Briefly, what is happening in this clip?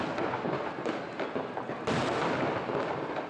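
Aerial firework shells bursting in a dense, continuous barrage.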